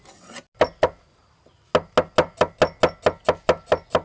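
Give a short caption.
Cleaver mincing garlic on a thick round wooden chopping block.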